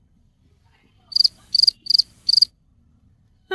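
Cricket chirping: four short, high chirps in quick succession, about a second in. A woman starts speaking just before the end.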